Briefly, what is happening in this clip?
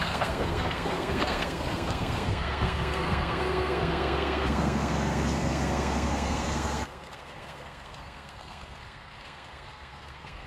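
A tractor pulling a John Deere corn planter through the field, heard close to the planter's row units: a steady engine hum under continuous rattling and clicking from the openers and gauge wheels working the ground.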